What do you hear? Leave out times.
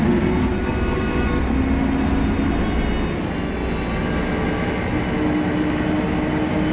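Double-decker bus driving, heard from inside the upper deck: a steady low rumble with a faint engine hum.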